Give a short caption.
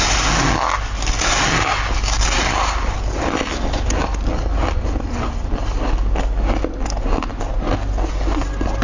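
Crushed ice crunching and crackling as it is chewed and scooped up by hand, a dense run of sharp clicks, over a steady low hum.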